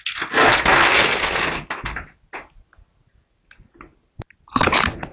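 Crinkling and rustling as a disposable respirator mask is handled and put on, with a short, louder crackle about four and a half seconds in.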